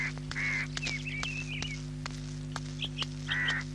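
Birds calling in a quiet rural ambience: a few short high calls and a brief run of warbling chirps, over faint regular clicks and a steady low hum.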